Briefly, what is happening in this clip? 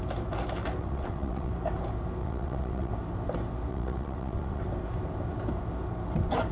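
Kittens playing: scattered soft thumps and knocks as they pounce and wrestle against cardboard and a scratching post, over a steady low room hum. The knocks come singly.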